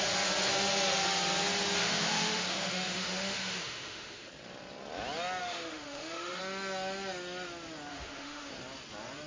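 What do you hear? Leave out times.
Chainsaw cutting a roof ventilation opening over a burning house, over a steady hiss.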